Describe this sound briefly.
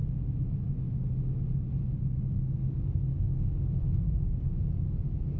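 Steady low rumble of a car driving on a snow-covered road, heard from inside the cabin: engine hum and tyre noise with no change throughout.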